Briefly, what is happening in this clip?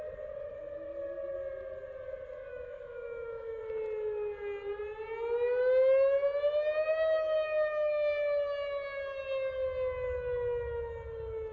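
Outdoor tornado warning siren wailing.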